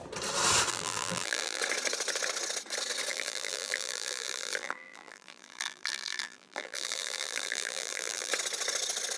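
A hand tool scraping burnt-on creosote and soot from inside a metal bee smoker, a steady scratchy rasping in two long stretches with a short pause about halfway through.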